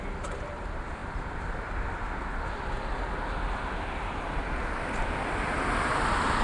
Huangpu District, Shanghai - Walking on the road
Walking on the road, Traffic Sound, Binaural recording, Zoom H6+ Soundman OKM II
Huangpu, Shanghai, China, 26 November 2013, 15:40